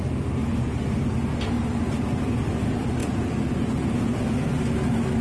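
Ship's engine room with its diesel machinery running: a loud, steady mechanical drone with a low hum under it and a few faint clicks.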